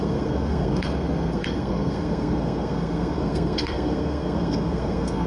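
AA alkaline batteries being pressed into the plastic battery compartment of a Bosch GLM 500 laser measure and the battery cover being fitted back on. A handful of short, sharp plastic-and-metal clicks, the loudest about three and a half seconds in, over a steady low background hum.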